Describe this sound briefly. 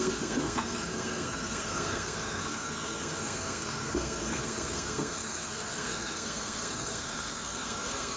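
Baker resaw mill line running: a steady, even machine noise from its electric saw, hydraulic pump, conveyors and rollers, with a few short knocks.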